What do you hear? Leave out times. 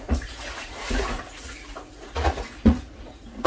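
Pots and dishes being handled while washing up at a kitchen sink: a series of knocks and clatters.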